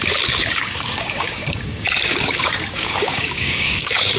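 Footsteps squelching and splashing through wet mud and shallow water, slow and careful, a step about every two seconds.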